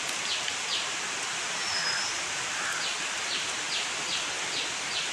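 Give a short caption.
Steady outdoor background hiss with small birds calling over it: a few brief whistles.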